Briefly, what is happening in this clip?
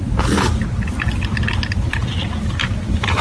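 Handling noise from an opened plastic 50-round 9 mm drum magazine turned in the hands: scattered faint clicks and scrapes.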